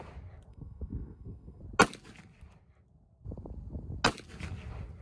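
Kel-Tec PMR-30 .22 Magnum semi-auto pistol fired twice, about two seconds apart, each shot trailing off in a short echo.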